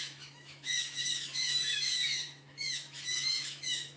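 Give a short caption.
Several conures squawking, their shrill, harsh calls coming thick and overlapping one another.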